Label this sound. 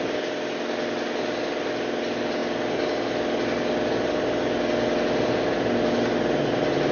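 machine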